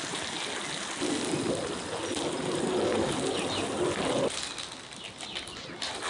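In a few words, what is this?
sizzling eggs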